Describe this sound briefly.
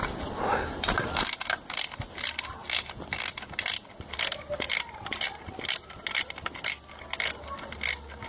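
Ratchet wrench clicking in quick runs as the 8 mm mounting bolts of an outboard ignition coil are backed out.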